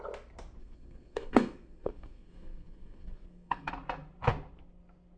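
Tap water running for about a second, then a string of knocks and clunks as a glass electric kettle is set down and handled on its base, the loudest about a second in and another about four seconds in.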